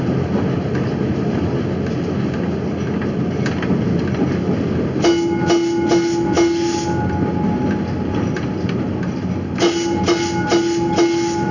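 Streetcar running along its track with a steady rumble of wheels and motor. Its gong is struck four times in quick succession about four and a half seconds in, then four more times about nine and a half seconds in, each stroke ringing on.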